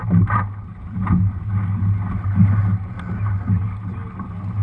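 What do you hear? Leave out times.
Water rushing and slapping along the hull of a Lightning sailing dinghy, picked up by a deck-mounted action camera, with scattered knocks and thumps from crew and fittings.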